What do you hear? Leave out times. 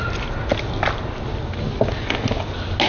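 Wooden chopsticks tapping and clinking against a glass mixing bowl while stirring a mixture.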